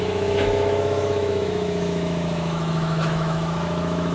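Fishing boat's engine running steadily, its pitch shifting slightly about two seconds in.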